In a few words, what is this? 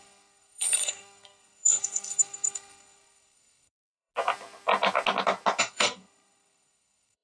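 bolts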